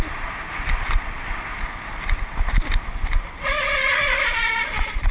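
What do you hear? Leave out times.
Wind and road noise from a moving bicycle, with sharp knocks from bumps in the road.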